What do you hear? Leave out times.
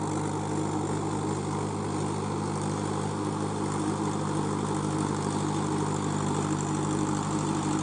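Mahindra 475 DI tractor's four-cylinder diesel engine running steadily under load as its cage wheels drive it through deep paddy mud.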